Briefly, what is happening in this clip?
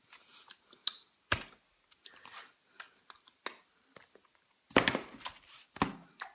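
Handling noise as a paperback travel guide is moved about and put aside: scattered clicks, rustles and knocks.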